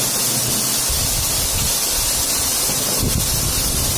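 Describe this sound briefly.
Steady hiss with a few soft thumps and faint chewing and handling sounds from a man eating with his hands.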